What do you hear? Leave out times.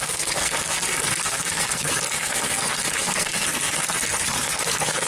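Water pouring in a steady jet from a pipe into a pond, splashing on the surface in an even, continuous gush.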